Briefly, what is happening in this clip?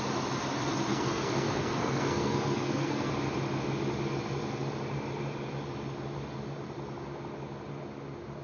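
Chiltern Railways Class 168 diesel multiple unit passing at speed: underfloor diesel engines running with a steady low note, plus wheel and rail noise.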